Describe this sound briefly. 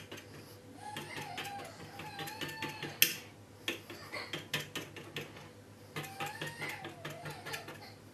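Fork tines pricking rolled-out dough and tapping through it onto a metal baking tray.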